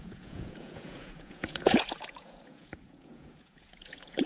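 Shallow water sloshing at the edge of a lake, with a brief splash about two seconds in and a few sharp knocks near the end.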